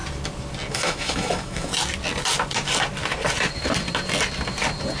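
Packaging being handled and unwrapped by hand: a string of irregular clicks, taps and crinkles, the sharpest about a second in.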